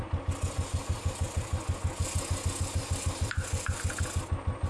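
Royal Enfield Bullet's single-cylinder engine running in first gear with the rear wheel turning, a steady beat of about ten thumps a second. An aerosol chain cleaner hisses onto the moving drive chain from about half a second in until near the end.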